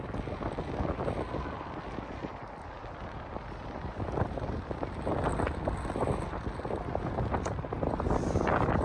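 Wind buffeting the microphone in gusts, growing louder toward the end.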